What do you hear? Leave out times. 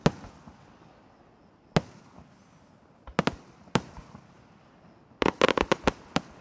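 Fireworks display (a Valencian castillo).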